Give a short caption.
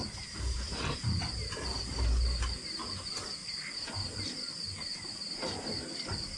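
Chorus of night insects chirring steadily, a continuous high-pitched pulsing trill.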